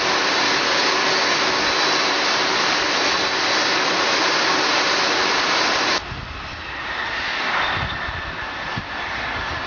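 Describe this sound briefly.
Airliner engines running with a steady whine over a full rush of noise.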